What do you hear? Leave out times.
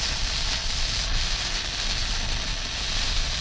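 Handheld fountain firework burning with a steady hissing spray, with a low rumble underneath.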